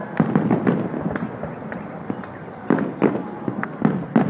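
Aerial firework shells bursting: a string of sharp bangs at uneven spacing, with crackling between them and a quieter spell in the middle. The loudest bangs come about three seconds in and near the end.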